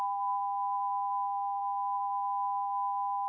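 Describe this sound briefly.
Broadcast line-up test tone sent with colour bars on a satellite TV feed: two pure tones sounding together, held steady at a constant pitch and level.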